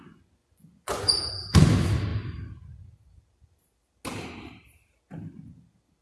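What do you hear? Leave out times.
Basketball bouncing on a hardwood gym floor: single irregular thuds, each ringing on in the large hall's echo.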